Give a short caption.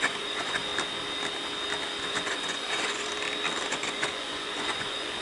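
Electric hand mixer running steadily, its twin beaters creaming a butter, sugar and egg batter in a glass bowl, with a steady whine and light ticks throughout.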